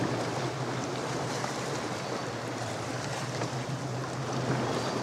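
Gentle water lapping and splashing around a sea kayak on calm sea water, a soft, even wash with a few faint drips.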